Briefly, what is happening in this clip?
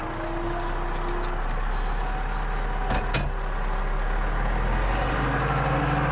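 Tractor engine running, heard from inside the cab, its pitch rising and falling several times as the front loader works round bales.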